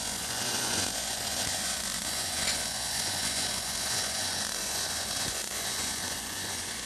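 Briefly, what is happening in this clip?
MIG welding arc from an Eastwood MIG welder, sizzling steadily as one continuous bead is run.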